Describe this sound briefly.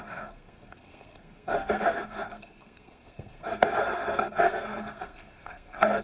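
Underwater handling noise on a speargun-mounted camera: irregular bursts of scraping and water rush as the gun moves through the water.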